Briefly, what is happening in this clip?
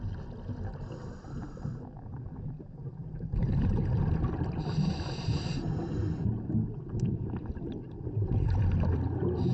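Scuba regulator breathing heard underwater.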